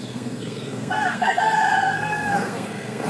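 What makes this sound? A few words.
rooster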